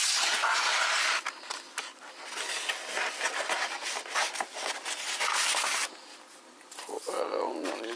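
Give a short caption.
Cardboard book mailer being torn open and handled.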